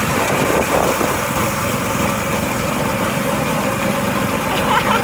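Go-kart engine running steadily while the kart is driven.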